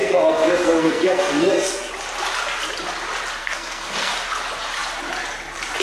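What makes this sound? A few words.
water splashing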